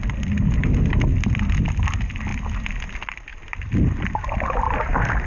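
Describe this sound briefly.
Underwater sound picked up by a handheld camera in the water.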